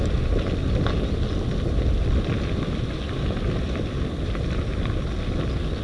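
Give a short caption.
Mountain bike rolling down a gravel track.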